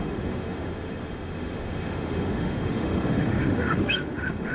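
Sea surf washing steadily, with a few short bird cries near the end.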